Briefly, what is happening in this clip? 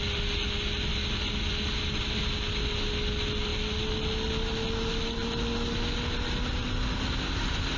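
Suzuki GSX-R sportbike's inline-four engine running at cruising speed under heavy wind noise on the helmet-mounted camera's microphone.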